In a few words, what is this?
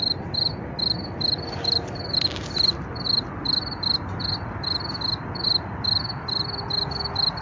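cricket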